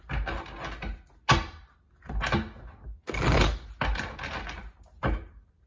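Tarot cards being shuffled by hand: a string of papery rustles and card slaps, with a sharp tap about a second in and a longer riffle near the middle.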